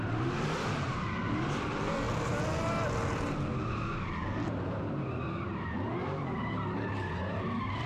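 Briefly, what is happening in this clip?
Drift car's engine revving up and down hard while the tyres skid.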